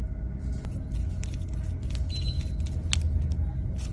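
Small scattered clicks and scrapes of a screwdriver turning a screw terminal on a plastic pluggable terminal block while the wire is clamped, over a steady low background rumble.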